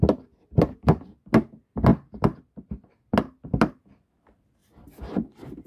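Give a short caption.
Fidget toys being handled: a run of quick, irregular clicks and taps.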